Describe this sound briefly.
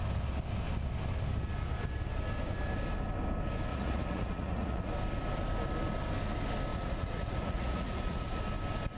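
Helicopter in flight heard from inside the cabin.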